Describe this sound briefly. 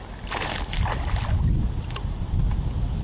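A few faint water splashes as a hooked bass thrashes at the surface while being reeled in beside the kayak.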